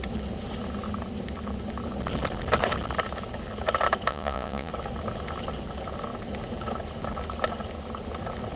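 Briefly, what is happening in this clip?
Car on the move: a steady low rumble of engine and road noise, with scattered light clicks and rattles.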